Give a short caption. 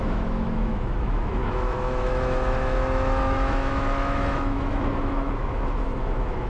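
BMW E36 race car's engine heard from inside the stripped cabin, pulling hard with its pitch climbing steadily.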